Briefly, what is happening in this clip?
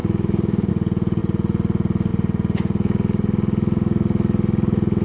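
Honda 10.5-horsepower engine driving a log splitter's hydraulic pump, running steadily.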